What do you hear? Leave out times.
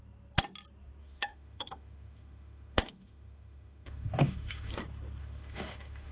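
Steel drift struck with a hammer to drive a bearing down around the splined pinion shaft in a HAMM 311 roller's drive housing.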